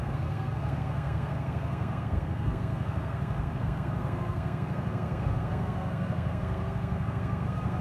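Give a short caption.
YR-2000 series diesel railcar running, heard from inside the car: a steady low drone of engine and wheels on rail.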